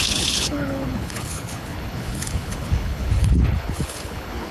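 Running water that stops about a second in, followed by a short animal call. Faint clicks follow as shallots are peeled by hand, and a single dull low thump comes about three and a half seconds in.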